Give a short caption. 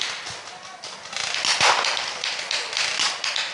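Paintball markers firing: scattered sharp pops.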